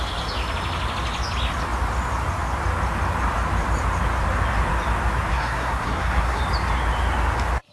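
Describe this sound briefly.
A honeybee swarm buzzing as a dense, steady hum.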